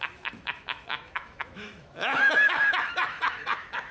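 A man laughing heartily in quick rhythmic bursts, about five or six a second. It eases off briefly, then swells into a louder, higher laugh about two seconds in.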